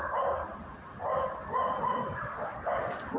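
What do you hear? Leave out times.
Several dogs barking off and on.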